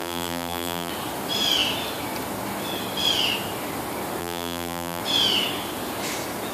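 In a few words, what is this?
animal call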